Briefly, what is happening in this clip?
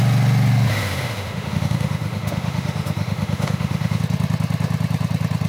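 Polaris Sportsman 850 XP ATV's twin-cylinder engine running as the quad pushes snow with a front plow blade, revving up and falling back several times.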